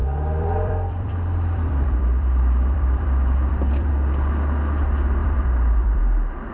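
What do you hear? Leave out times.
2015 Subaru WRX's turbocharged flat-four heard at its stock quad-tip exhaust.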